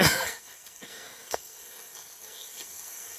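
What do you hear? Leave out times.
Steady high-pitched chorus of forest insects.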